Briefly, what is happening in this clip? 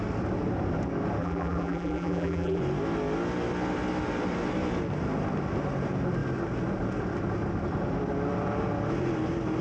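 A dirt Super Late Model race car's V8 engine at racing speed, heard from inside the cockpit.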